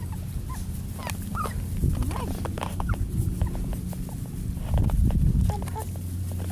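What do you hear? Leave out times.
Four-week-old puppies whimpering.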